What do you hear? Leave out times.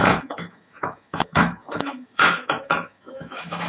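Irregular soft clicks, taps and rustles of objects being handled close to the microphone.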